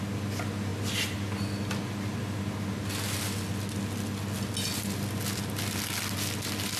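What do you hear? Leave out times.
Plastic packaging crinkling and rustling in irregular bursts as a packet is handled and opened.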